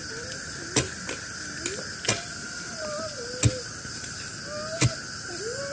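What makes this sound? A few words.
digging tool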